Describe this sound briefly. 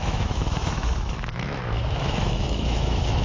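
Wind buffeting the microphone over the hiss and scrape of 27 m-radius alpine skis carving down packed snow, the noise swelling and easing from turn to turn.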